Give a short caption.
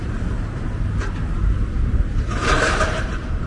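Steady low rumble of street traffic.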